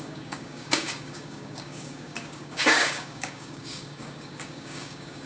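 A few short, sharp knocks, the loudest about three seconds in, over a steady low hum.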